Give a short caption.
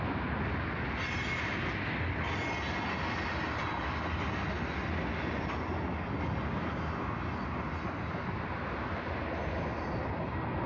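Freight cars of a long mixed freight train rolling past.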